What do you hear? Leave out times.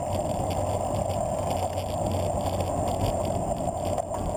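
Steady, loud rush of wind over a handlebar-mounted camera on a road bike descending at speed, with a low rumble of the tyres on the pavement underneath.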